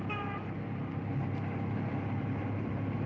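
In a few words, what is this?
vehicle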